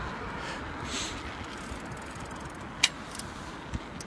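Steady rumble and hiss of riding a bicycle along a city street, with one sharp click about three seconds in and a couple of fainter rattles after it.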